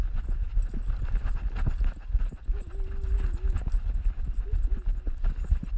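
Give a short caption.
Action camera strapped to a running dog's back, jolted by every stride: a rapid, continuous pounding and rubbing of fur and harness against the camera housing.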